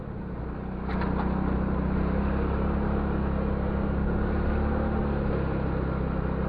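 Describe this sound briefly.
Motor scooter engine running while riding, with a steady low hum and a rush of air noise.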